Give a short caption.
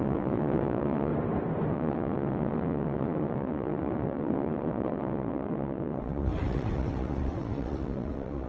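Phone recording of a massive explosion.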